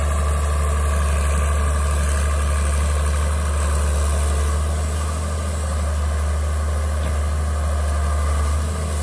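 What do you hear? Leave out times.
Hitachi wheeled excavator's diesel engine running steadily while it digs, its level rising and falling slightly.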